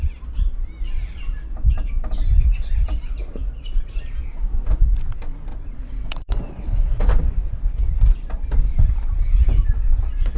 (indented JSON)
{
  "title": "Namibia - Okavango - Ngepi Camp - Okavango birds",
  "date": "2013-10-20 10:06:00",
  "description": "birds in the Okavango region, by the river shore in the Ngepi Camp.",
  "latitude": "-18.53",
  "longitude": "18.20",
  "altitude": "1172",
  "timezone": "Africa/Windhoek"
}